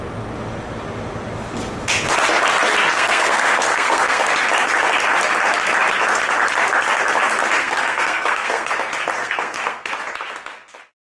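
Audience applause with dense clapping breaks out about two seconds in after a quieter stretch, then stops abruptly shortly before the end as the recording cuts off.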